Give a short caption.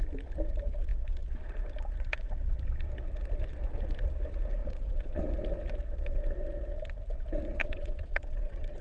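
Water heard with the camera submerged: muffled sloshing and gurgling over a steady low rumble.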